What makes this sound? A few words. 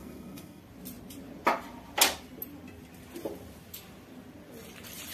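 water pouring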